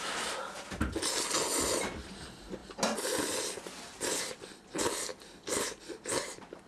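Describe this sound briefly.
A person blowing on hot instant ramen noodles and slurping them up from chopsticks, in a string of short, airy bursts.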